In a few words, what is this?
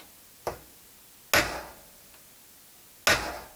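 hammer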